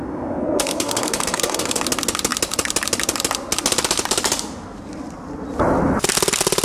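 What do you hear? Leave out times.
Prototype Racegun Halfblock Autococker paintball marker firing at a very high rate, shot on shot like a machine gun.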